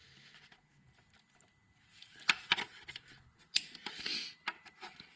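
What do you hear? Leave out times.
Clicks and small rattles of a fuel line quick-connect fitting and its release clip being worked by hand.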